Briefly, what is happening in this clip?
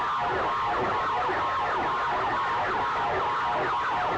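Massed horn loudspeakers at a sound-system competition blasting a distorted, siren-like wailing sound at full volume, with almost no bass.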